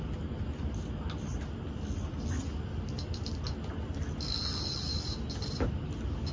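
Insects trilling in short high bursts, the longest lasting nearly a second about halfway through, over a steady low rumble and scattered light clicks.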